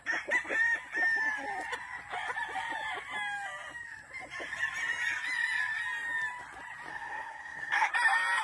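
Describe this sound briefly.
Several gamecocks crowing one after another and overlapping, with clucking between the crows.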